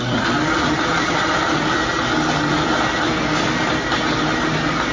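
Countertop blender switched on and running steadily, blending a liquid strawberry mixture of strawberries, milk and sugar.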